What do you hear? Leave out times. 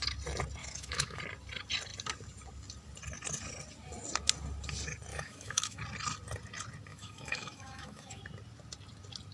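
A cat chewing and tearing at scraps of meat: an irregular run of short wet clicks and crunches.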